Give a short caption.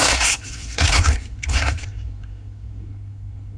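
Hands rubbing and handling a plastic tray of roach bait stations.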